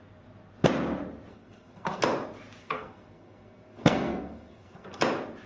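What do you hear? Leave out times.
Chiropractic drop table's pelvic section dropping as the chiropractor thrusts on the sacrum.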